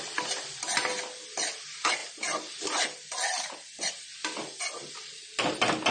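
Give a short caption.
Onions and tomatoes frying in hot oil in an aluminium kadai, stirred with a metal spatula.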